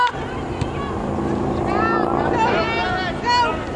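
Spectators and players shouting during a soccer game: a short shout right at the start, then more drawn-out calls from about halfway in, over a steady low hum.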